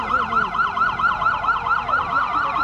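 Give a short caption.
Police vehicle sirens in a fast, continuous warbling yelp, several overlapping as the convoy leaves.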